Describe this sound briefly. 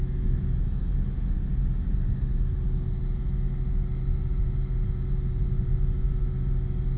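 Steady low rumble and hum of an idling locomotive.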